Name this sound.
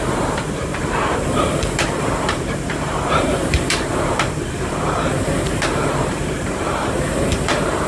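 rowing machine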